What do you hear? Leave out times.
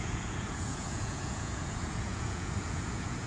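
Water pouring over a low-head dam spillway: a steady, unbroken rush.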